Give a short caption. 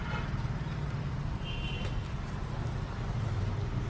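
Busy street traffic: a steady low rumble of engines.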